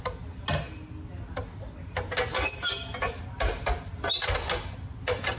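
A blue metal tortilla press being handled: a sharp knock about half a second in, then clacks and rustling of the plastic sheet as the masa is laid in, flattened and the press's lid is lifted.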